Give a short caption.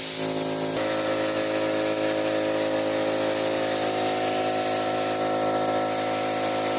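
Drywall texture hopper gun spraying on compressed air: a steady high hiss over a steady motor hum.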